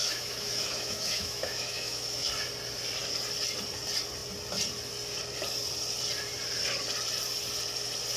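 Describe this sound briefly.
Tomatoes and ginger-garlic paste frying in oil in an aluminium pot: a steady sizzle, with a spatula stirring and scraping against the pot now and then. The tomatoes have just gone in and are cooking down until soft.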